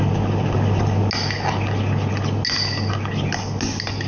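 A metal spoon stirring a thick ketchup sauce in a ceramic bowl, clinking against the bowl's side about four times, each clink with a short high ring. A steady low hum runs underneath.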